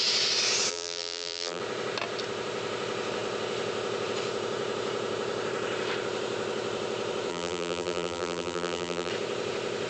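Aerosol solvent cleaner sprayed in one hissing burst of about two seconds that cuts off abruptly, followed by a towel rubbing over the metal. Underneath runs a steady, evenly pulsing machine sound.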